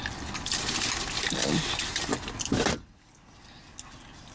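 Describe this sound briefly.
Clicking and rustling of takeout packaging and a plastic fork being handled over a steady car-cabin hum.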